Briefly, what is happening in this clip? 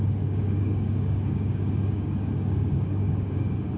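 Cabin noise of an ATR 72-500 in flight, heard from a window seat beside the engine.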